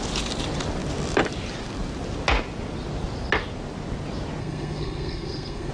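Terracotta pots hanging on ropes knocking together in a row like a Newton's cradle: three sharp clacks about a second apart.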